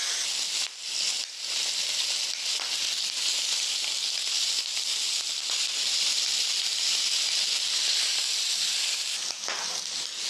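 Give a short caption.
Pork belly slices sizzling as they fry on a hot griddle pan, with occasional clicks and scrapes of tongs and wooden chopsticks against the pan as the meat is laid down and stirred with green onions.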